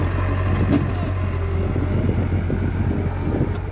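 Diesel engines of a working CAT E70B excavator and a farm tractor hauling a soil trolley, running steadily with a constant low hum. The sound eases slightly near the end.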